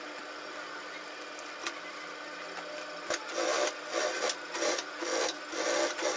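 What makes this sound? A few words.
sewing machine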